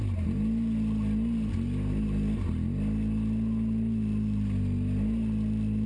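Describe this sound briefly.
Polaris RZR 800 side-by-side's twin-cylinder engine running steadily under throttle, heard from inside the cab.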